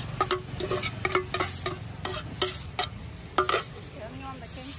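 Metal spoon scraping and knocking against the inside of a large metal mixing pot as the salad is tipped out, each knock making the pot ring briefly; about a dozen quick strikes, which stop near the end.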